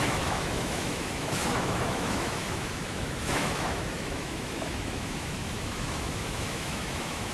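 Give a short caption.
Thunderstorm ambience.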